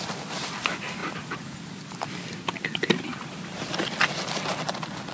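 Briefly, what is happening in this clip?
A tracking dog with its nose in the grass, panting and sniffing, with short chewing clicks as it picks up food laid in the track.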